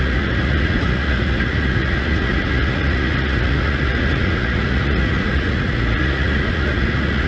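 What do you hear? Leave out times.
Military transport aircraft's engines running, with wind rushing past the open rear cargo ramp, heard from inside the cargo hold: a loud, steady noise with a high whine held over it.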